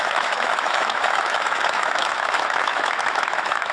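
A group of karate trainees applauding, many hands clapping at once in a steady round of applause.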